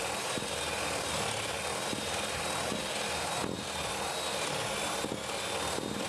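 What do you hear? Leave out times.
Cordless drill boring through wood, the motor running steadily under load with a high whine.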